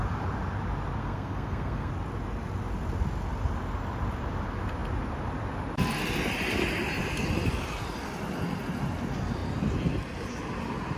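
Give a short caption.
Steady road traffic noise with cars passing close by, a low rumble under a hiss of tyres and engines.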